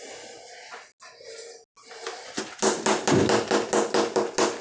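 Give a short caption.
A can of Copenhagen Wintergreen dip tobacco, with a metal lid and plastic bottom, being packed by flicking it against the hand.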